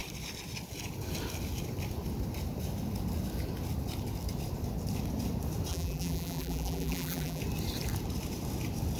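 Wind buffeting the phone's microphone as a steady low rumble, with light rustling of footsteps through dry leaves and grass.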